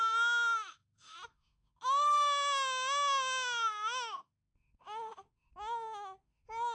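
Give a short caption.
An emergency siren winds up in pitch.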